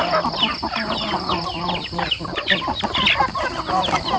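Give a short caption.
A flock of young chickens clucking and peeping while pecking feed out of a plastic pipe trough, with a steady run of quick pecking taps.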